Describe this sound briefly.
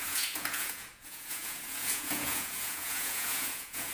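Plastic wrapping crinkling and rustling as a boxed amplifier is pulled from its cardboard carton and unwrapped, with cardboard and foam packing scraping.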